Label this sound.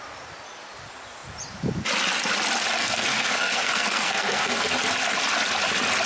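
running water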